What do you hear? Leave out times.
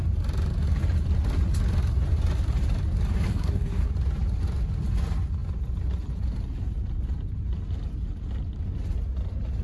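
Steady low rumble of a vehicle on the move, heard from inside the cabin: engine and tyre noise, with a few brief knocks from bumps.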